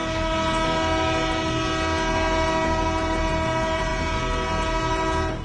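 Locomotive air horn held in one long chord of several tones, with a low rumble underneath. The horn dips briefly near the end, then sounds again.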